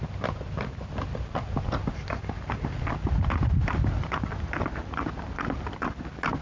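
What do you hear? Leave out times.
Hooves of a ridden horse striking a packed dirt lane in a quick, even beat, growing louder as the horse comes up close.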